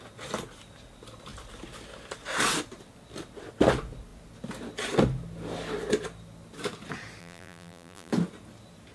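Cardboard shipping case being handled and lifted off a row of boxed trading-card packs: cardboard scraping and sliding, with a few short knocks as boxes meet the table, the loudest about three and a half and five seconds in.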